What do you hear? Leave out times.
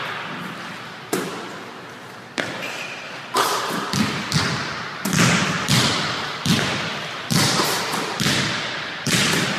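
Basketballs bouncing on a hardwood gym floor: a steady run of irregular thuds, each echoing off the walls and ceiling, with a few louder bangs among them.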